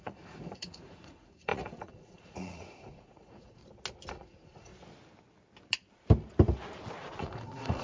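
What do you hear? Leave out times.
Metal clinking and rattling of braided stainless supply hoses and valve fittings being handled under a sink cabinet.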